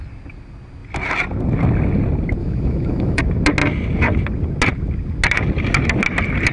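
Handling noise on a kayak-mounted camera: heavy rumbling and rubbing close to the microphone, with a string of sharp knocks and clicks, starting about half a second in.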